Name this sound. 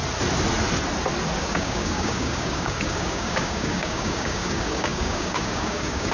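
hiss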